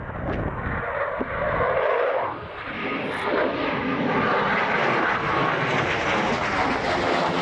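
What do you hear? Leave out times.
A Eurofighter Typhoon's twin EJ200 jet engines as the fighter passes low overhead.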